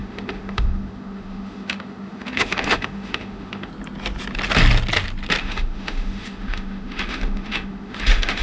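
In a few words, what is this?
plastic packaging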